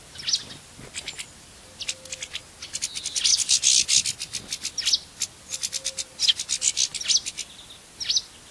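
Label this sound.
songbird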